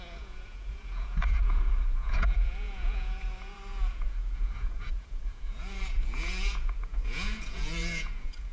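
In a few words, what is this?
knocking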